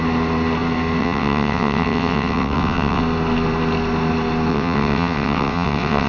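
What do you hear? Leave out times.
Small outboard motor driving a small boat.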